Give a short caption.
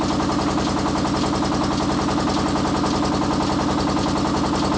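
Motor-driven corn mill running and grinding corn dough: a loud, steady, fast rattling drone with a constant hum.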